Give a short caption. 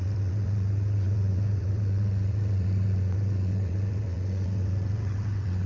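Husqvarna ride-on lawn mower running steadily with a low, pulsing engine hum.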